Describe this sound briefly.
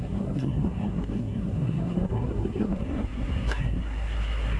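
Wind rumbling on the microphone, with an engine running nearby whose pitch wavers.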